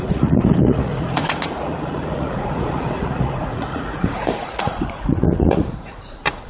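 Low, steady engine hum of a nearby vehicle, fading after about the first half. A few sharp clicks and knocks are heard, the loudest about one and a half seconds in and again between four and a half and six and a half seconds in.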